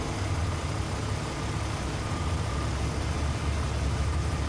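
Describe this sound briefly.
2002 Jeep Grand Cherokee WJ engine idling steadily, warming up so the transmission fluid can be checked hot and in neutral.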